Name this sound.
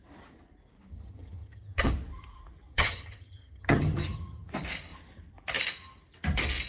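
shovel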